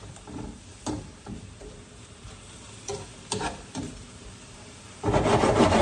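Metal tongs stirring and scraping shrimp in a soy-sauce mixture in a skillet, a few separate strokes over a faint sizzle. About four and a half seconds in, a much louder rush of noise lasts about a second and a half.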